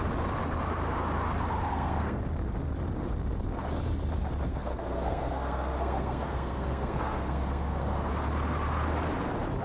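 Motorcycle engine running at a steady road speed, with wind rushing over the microphone. The low engine hum drops away about nine seconds in while the wind noise carries on.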